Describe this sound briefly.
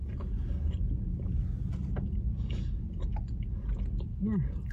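Close-up chewing of a bite of orange cream cake pop, soft moist cake inside a candy shell, in small irregular mouth clicks over a steady low hum in a car cabin.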